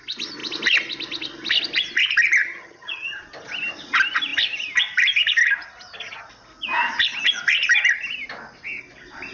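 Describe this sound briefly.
Several caged songbirds singing and chirping at once, in busy overlapping phrases and calls that come in bursts with short pauses between them.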